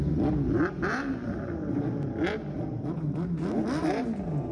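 Vehicle engines revving repeatedly, their pitch sweeping up and falling back in quick blips, with more than one engine heard at once.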